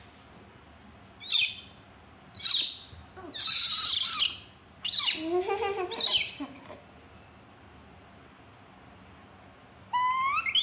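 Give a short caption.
Baby macaque crying in a series of short, high-pitched calls, some holding one pitch and some sweeping upward.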